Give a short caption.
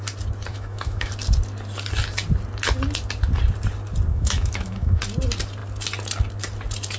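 Paper rustling and crinkling as an envelope is opened and the folded letter inside is unfolded and leafed through, in short irregular crackles. A steady low hum sits underneath.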